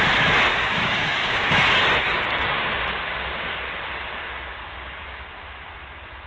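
NS passenger train running past at close range: a loud steady rushing rumble that begins to fade about one and a half seconds in and dies away as the train moves off.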